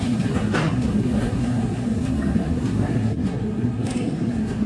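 Steady low machine hum of indoor building equipment, with a few light clicks and faint background voices.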